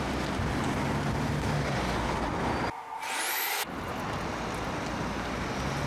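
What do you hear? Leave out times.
Looped recording of street traffic.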